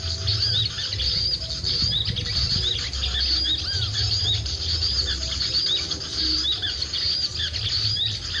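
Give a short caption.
Dense, unbroken high chirping of small birds, a bird-luring (pikat) call played to draw small birds down to the perch. Wind rumbles unevenly on the microphone underneath.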